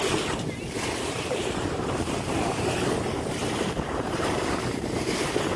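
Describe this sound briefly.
Wind buffeting the microphone over the steady rush and splash of water along a moving boat's hull and bow wave.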